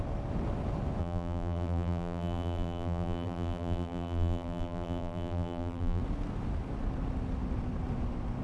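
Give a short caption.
Motorcycle engine running at a steady road speed under heavy wind rush.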